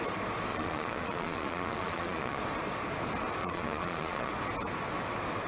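Aerosol spray-paint can hissing in a run of short bursts with brief gaps between them, stopping about five seconds in. The can is putting a dark undercoat over a white-cored foam cooler.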